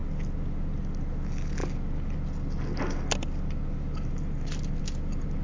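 Close-up eating sounds: a bite into an In-N-Out burger, then chewing, heard as a few faint wet clicks over a steady low hum.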